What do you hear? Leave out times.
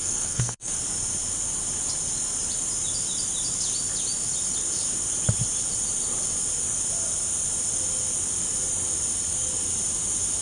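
Steady, high-pitched drone of an insect chorus with a few faint chirps.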